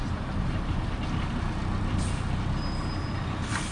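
Autosan Sancity 12 LF low-floor city bus heard from inside, its engine and drivetrain rumbling steadily as it pulls into a stop. About three and a half seconds in, a loud hiss of compressed air from the bus's pneumatic system starts as the bus halts.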